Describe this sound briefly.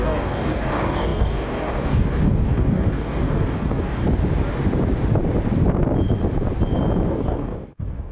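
Construction machinery on a river piling site running steadily.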